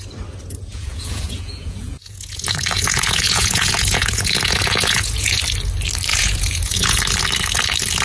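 Thin stream of water pouring and splashing onto small tomatoes in a wicker basket and the wet ground as they are rinsed by hand. It starts suddenly about two seconds in, after a few faint clicks.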